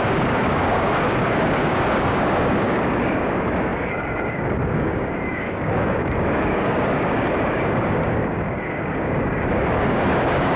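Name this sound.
RC airplane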